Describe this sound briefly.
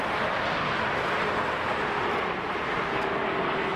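Jet aircraft engine noise, steady throughout.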